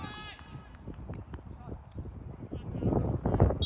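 Players shouting on a football pitch, then near the end a referee's whistle blows a single held blast, signalling the set piece to be taken.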